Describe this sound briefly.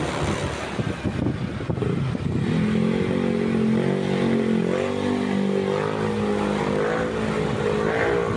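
Motorcycle engine running while riding, with wind buffeting the microphone.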